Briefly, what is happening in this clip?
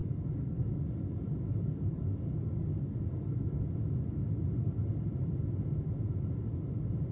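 Boeing 777-200 cabin noise heard from a window seat beside the wing on approach: a steady low rumble of the engines and rushing air, with a faint steady whine above it.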